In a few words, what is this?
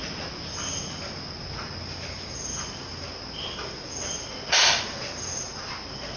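chirping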